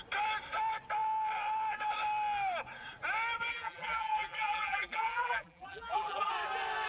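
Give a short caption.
A man's voice yelling through a megaphone, thin and tinny with no low end. It gives long, high held cries that drop in pitch as each ends.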